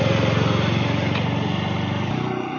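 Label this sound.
motorcycle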